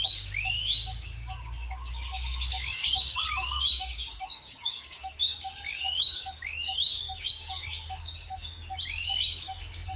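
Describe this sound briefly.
Birds calling in a dense chorus.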